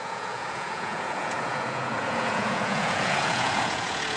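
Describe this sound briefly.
Land Rover with a BMW M57 straight-six turbodiesel driving past.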